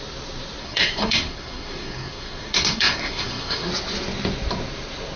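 Ladle clinking and knocking against the cooking pot and a plate as pieces of boiled chicken are lifted out of the broth. There are a few sharp knocks: two about a second in, a cluster around three seconds in, and lighter ones after that.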